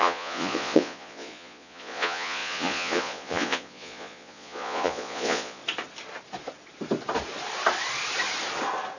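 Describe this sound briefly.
Sand-filled fabric gunny sack, about 58 kg, dragged across carpet on a resistance band: scraping, rustling slides in a few pulls, with squeaky rising-and-falling glides during the longer pulls and scattered light knocks.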